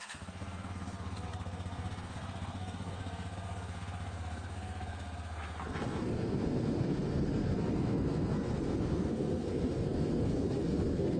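Yamaha Serow 250's air-cooled single-cylinder four-stroke engine idling steadily. About five and a half seconds in this gives way to the louder sound of riding: wind rushing over the microphone on top of the engine.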